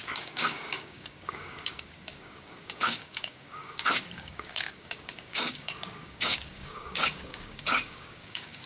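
Aerosol spray-paint can fired in about ten short spurts of hiss, touch-up spritzes of paint onto a pistol magazine.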